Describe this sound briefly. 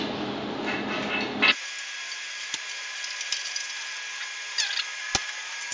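A hand tool turning a screw in a steel bearing bracket, giving a few faint, scattered metallic clicks and scrapes.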